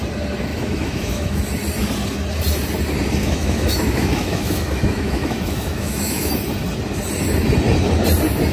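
Railroad tank cars of a freight train rolling past close by: a steady rumble of steel wheels on the rails, with wheels clacking over rail joints, a little louder about seven seconds in.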